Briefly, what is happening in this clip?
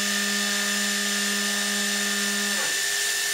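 Benchtop CNC milling machine running a chamfering pass with a 4-flute chamfer mill: a steady whine of several tones.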